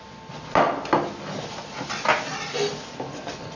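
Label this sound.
dishes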